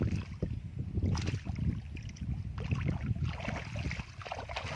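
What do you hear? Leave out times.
Hands digging and pressing into waterlogged sand and mud at the edge of a shallow puddle, feeling for fish buried in it.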